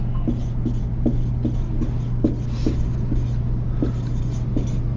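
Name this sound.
writing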